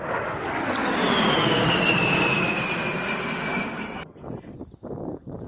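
A-10 Thunderbolt II's twin TF34 turbofan engines whining as the jet passes overhead, swelling to its loudest about one and a half seconds in while the pitch slides steadily down. The sound cuts off abruptly about four seconds in, leaving fainter, irregular noise.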